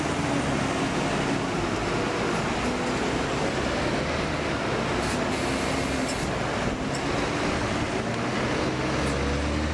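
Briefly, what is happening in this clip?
City bus traffic heard from the open top deck of a bus: a steady mix of engine and road noise.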